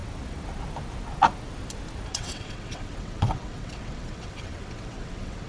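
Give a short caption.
Small metal parts clinking as a steel washer and nut go onto a threaded rod beside an aluminium bearing race installer: three short sharp knocks.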